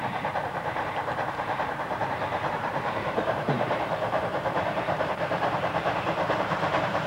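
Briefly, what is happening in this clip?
Queensland Rail C17 class steam locomotive working toward and past the microphone with its train of wagons. The running noise and steam hiss grow steadily louder as it approaches.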